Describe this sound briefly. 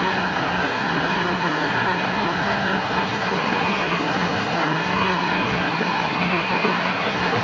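Boeing C-32A (military Boeing 757-200) jet engines at takeoff power during the takeoff roll: a loud, steady jet noise with a low drone.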